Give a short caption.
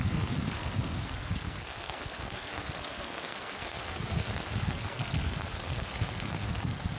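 Rain falling on the open sea and a small bamboo outrigger boat, a steady hiss.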